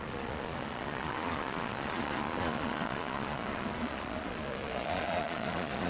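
Road traffic: engine and tyre noise from passing vehicles that swells and fades, loudest as a vehicle passes about five seconds in.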